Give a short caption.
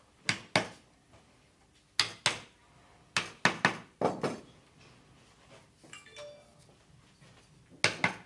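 A steel hammer tapping the wooden parts of a small mortise-and-tenon box together: sharp knocks on wood, mostly in pairs and threes.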